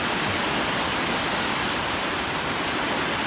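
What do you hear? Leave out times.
Steady, even rush of fast-flowing water from the Hijikawa river.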